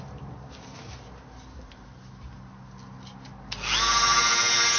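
A small router is switched on about three and a half seconds in and runs at speed with a loud, steady, high-pitched whine, ready to rout inlay pockets in an ebony fingerboard. Before it starts there are only a few faint handling clicks.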